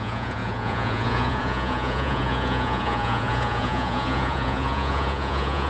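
A four-wheel-drive vehicle's engine idling steadily with a low, even hum, heard from inside the cab.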